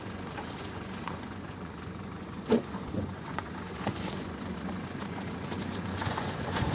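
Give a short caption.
Car running with a steady low rumble, heard from inside.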